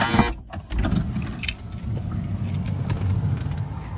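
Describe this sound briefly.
A minivan's side sliding door being opened, with a short rattle and handling noise.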